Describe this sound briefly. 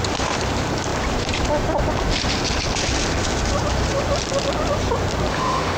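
Hens clucking faintly, a few soft wavering clucks, with scattered small ticks.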